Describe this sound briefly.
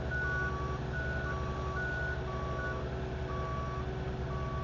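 A diesel engine running steadily close by.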